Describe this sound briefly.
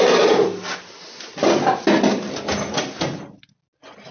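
A loose sheet-steel car body panel being handled and set against the car.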